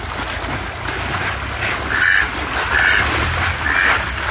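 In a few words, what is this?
duck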